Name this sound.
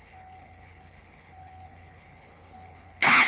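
diesel engine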